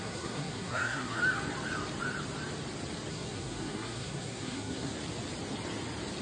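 Steady rushing and splashing of water in a busy water-park pool, with a few short high-pitched children's squeals and shouts a half to two seconds in.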